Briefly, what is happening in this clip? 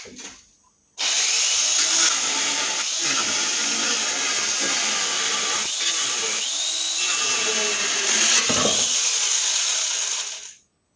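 Angle grinder fitted with a chainsaw bar-and-chain attachment cutting through a chipboard panel. The motor runs at full speed in three spells with short pauses between them.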